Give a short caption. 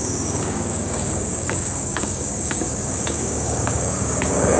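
Cicadas droning in a steady high-pitched hiss.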